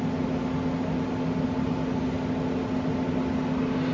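A steady machine hum with one constant low tone over an even hiss, like an appliance or fan running.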